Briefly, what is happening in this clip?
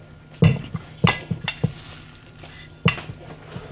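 A spoon scraping and clinking against a stainless-steel mixing bowl as a thick stuffing is stirred and scooped.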